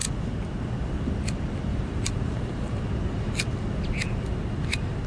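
A cigarette lighter flicked again and again: sharp clicks at uneven intervals about a second apart, over a steady low outdoor rumble.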